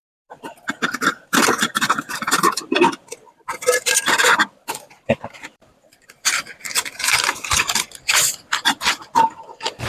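Camping gear being unpacked by hand: plastic food packaging crinkling and rustling, with light clicks and knocks as items are set down on the camp table. It comes in two spells with a short pause in the middle.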